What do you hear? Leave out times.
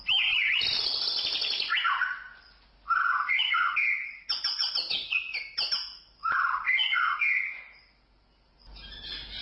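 White-rumped shama (murai batu) singing a long run of varied whistled phrases, broken by short pauses.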